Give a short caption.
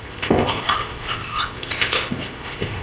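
Plastic draw balls clicking and clinking against the metal of a silver trophy cup as one is drawn and opened: a scattering of light, irregular clicks and knocks.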